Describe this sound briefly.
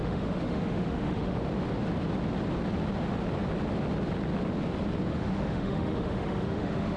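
Cessna 185's piston engine and propeller droning steadily in cruise, with heavy wind rush over a microphone mounted outside the airframe.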